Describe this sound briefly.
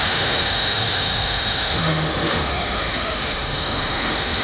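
Blade CP Pro 2 electric collective-pitch RC helicopter whining steadily from its motor and rotor.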